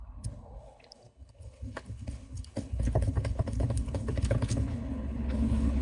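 Screwdriver tightening the side-cover screw on a Canon 337 toner cartridge: a few scattered clicks, then from about three seconds in a fast run of small scratchy clicks of the metal driver turning against the plastic.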